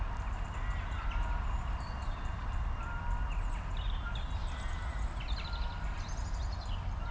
Oxford rush hour, heard from a distant position, in Oxford University Park, amplified.
(Sony D50, Primo EM172)
14 March 2014, ~18:00